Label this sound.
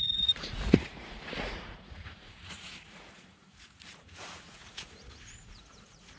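pinpointer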